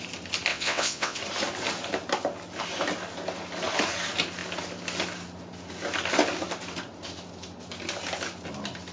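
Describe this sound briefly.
Padded paper mailer envelopes rustling and crinkling in irregular bursts as they are handled and pulled open, over a steady low hum.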